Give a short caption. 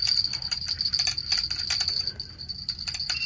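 Rapid, irregular light clicking and rattling over a steady high-pitched whine.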